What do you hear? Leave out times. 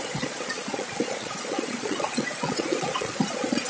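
Rain falling on a corrugated metal roof.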